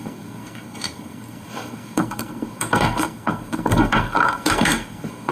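Off-camera tools being handled, most likely the drill being readied: after a couple of quiet seconds comes a quick, irregular run of sharp clicks and clatters lasting about three seconds.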